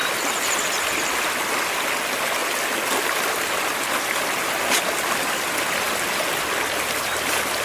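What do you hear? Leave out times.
Shallow mountain stream running over flat rock slabs, a steady rushing and trickling.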